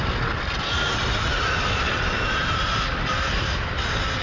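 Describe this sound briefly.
Sur-Ron electric dirt bike with a 72-volt kit riding along a road: steady heavy wind rumble on the microphone and tyre noise, with a faint whine from the electric motor.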